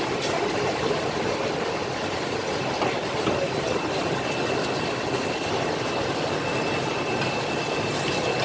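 Steady background din of a busy food-stall kitchen, with a few light clicks and knocks and a faint high whine partway through.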